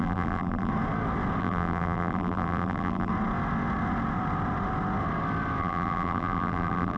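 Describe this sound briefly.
305 sprint car's small-block V8 running hard at racing speed, heard from the cockpit.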